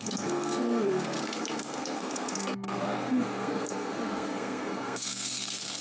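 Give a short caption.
Panch phoron seeds and dried red chillies crackling in hot mustard oil in a steel kadai, with faint scattered pops over a steady low hum.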